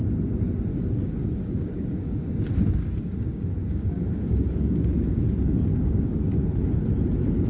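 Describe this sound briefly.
Cabin rumble of a Boeing 737-300/500 on its landing roll just after touchdown, ground spoilers raised.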